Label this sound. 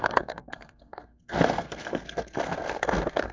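plastic bags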